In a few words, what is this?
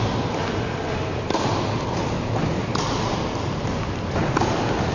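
tennis ball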